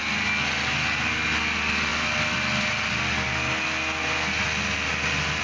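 Electric drill boring steadily into a concrete ceiling, a loud, continuous grinding rattle.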